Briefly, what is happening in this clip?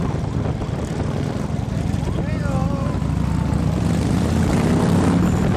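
Harley-Davidson V-twin motorcycle engines running in a group ride, heard from aboard one of the moving bikes.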